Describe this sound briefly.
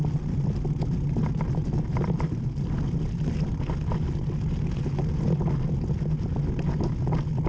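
Steady wind rumble on the microphone of a mountain bike's action camera during a fast descent, with scattered clicks and rattles from the tyres rolling over loose gravel.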